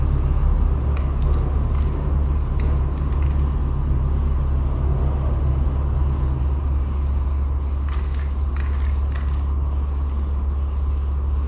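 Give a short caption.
Aerosol spray can hissing on and off as primer is sprayed onto a bus's replaced rear panel, over a steady low hum that is the loudest sound throughout.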